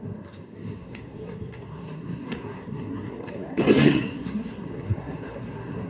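A person chewing a mouthful of rice and curry, with small wet mouth clicks. About three and a half seconds in comes a louder sound lasting about half a second, as the fingers mash and mix rice and curry on the plate.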